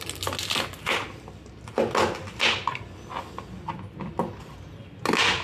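Kitchen knife cutting a red onion on a plastic cutting board: a series of crisp, separate cuts and knocks, coming quickest in the last second and a half. Earlier, the papery crackle of onion skin being peeled off.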